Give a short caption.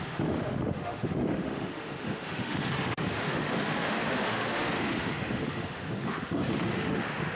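Small sea waves breaking and washing up the shore.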